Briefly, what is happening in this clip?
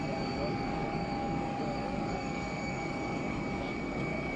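Steady whine and hiss of a jet aircraft's turbine running, several high tones holding unchanged.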